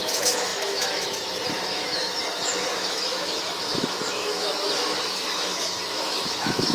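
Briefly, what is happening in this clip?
Outdoor ambience: a steady high hiss with a few faint bird chirps and some soft low bumps from handling the camera.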